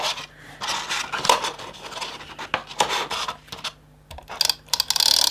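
Handheld double-sided tape runner rasping as it is drawn along paper box tabs, briefly at the very start and again for under a second near the end. In between come sharp clicks and the rustle of card being handled, the loudest click about a second in.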